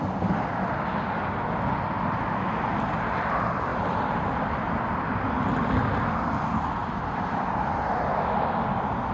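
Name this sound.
ambient noise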